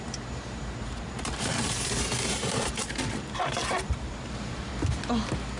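Scissors cutting the strapping on a styrofoam shipping box, with box-handling noise: a few sharp clicks and snaps spread over several seconds.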